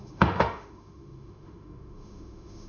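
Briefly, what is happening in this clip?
A wire whisk beating eggs in a stainless steel bowl.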